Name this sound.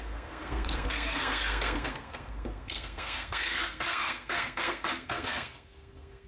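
cordless drill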